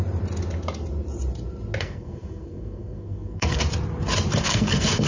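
Raw potato being grated on a flat metal grater: rhythmic rasping strokes, several a second, starting about three and a half seconds in and growing louder. Before that, faint scraping of a knife peeling the potato.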